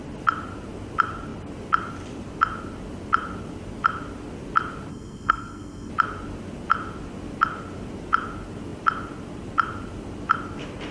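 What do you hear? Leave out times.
Steady ticking pulse of short, sharp clicks, about 80 a minute, like a metronome beat.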